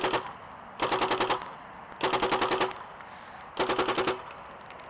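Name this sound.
paintball marker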